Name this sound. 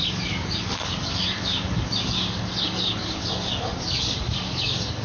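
rooster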